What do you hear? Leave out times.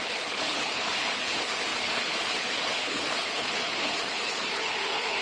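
O gauge model trains running on three-rail metal track: a steady, even rushing noise of wheels rolling on the rails.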